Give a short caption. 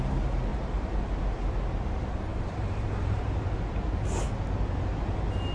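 Steady low rumble and hiss of a car's cabin.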